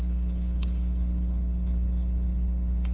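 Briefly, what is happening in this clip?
Steady electrical mains hum with its overtones on the recording, with a few faint clicks.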